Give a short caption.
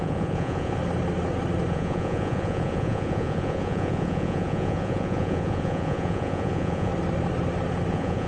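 Engine idling steadily with a low, even hum.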